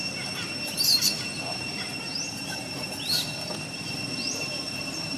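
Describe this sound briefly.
Steady high-pitched insect drone.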